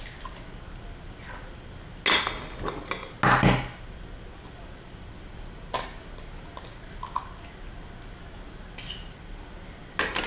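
Eggs rapped on the rim of a plastic mixing bowl to crack them: two sharp knocks a little over a second apart, then a few faint small sounds. A cluster of quicker clicks comes near the end.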